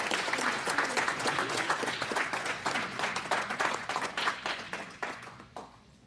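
Audience applauding, many hands clapping at once, thinning out and fading away about five seconds in.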